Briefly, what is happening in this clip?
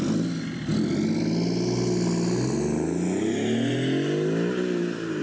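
BMW E39 530d's 3.0-litre M57 straight-six turbodiesel, on a home-welded straight-through exhaust with no muffler, accelerating hard as the car pulls away.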